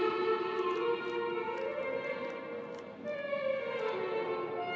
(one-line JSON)
{"title": "Kreuzberg, Berlin, Deutschland - Zwischengeschoss mezzanine Moritzplatz", "date": "2017-06-06 14:30:00", "description": "Technically, this is not a good recording: I had a crackling paper bag in my arm, just an iphone to record and no headphones. The wind of the subway blows into the microphone, but it shows well the atmosphere of the Berlin intermediate worlds.\nUnder the Moritzplatz is a flat round intermediate floor with four entrances and exits, which serves as a pedestrian underpass and subway entrance. I walk around without a goal. A woman with a heavy shopping basket crosses the hall, quietly booming. I accompany her a little. Her murmuring singing overlaps with the clarinet. The clarinetist sits near the subway entrance leaned at a column and plays whenever people appear - in between, he pauses. Sometimes very long pauses (in this recording the breaks are very short). He always plays the same riffs. The reverb is impressive. Few people go and come from all directions. Only when a subway arrives the hall suddenly is full. Almost nobody stops here - there is nothing else to do but exit.", "latitude": "52.50", "longitude": "13.41", "altitude": "34", "timezone": "Europe/Berlin"}